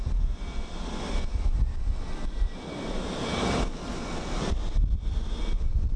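Wind buffeting the microphone in a steady low rumble, with a rushing swell about three to four seconds in.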